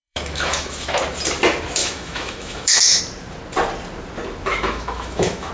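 A training clicker snapping once, sharp and loud, about two and a half seconds in, marking the dog's behaviour for a treat. Around it come softer scattered taps and small handling noises as the dog stands on the bath mat and is hand-fed treats.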